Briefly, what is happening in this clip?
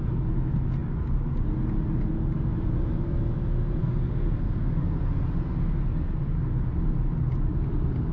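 Steady in-cabin noise of a BMW cruising at motorway speed: a low, even rumble of engine, tyres and wind that holds constant throughout.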